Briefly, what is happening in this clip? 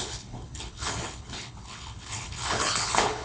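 Handling noise as a holster is fitted inside a waistband: rustling of cloth and plastic.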